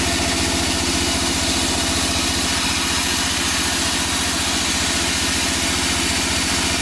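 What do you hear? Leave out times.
Large vertical band saw running steadily: a constant, even machine hum with no rise or fall that would mark the blade biting into wood.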